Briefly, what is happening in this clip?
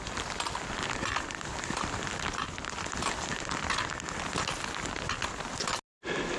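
Walking on a paved trail with a trekking pole: a constant run of irregular sharp clicks and crackles from footsteps, the pole tip striking the asphalt and the hiker's clothing rustling against the hand-held camera.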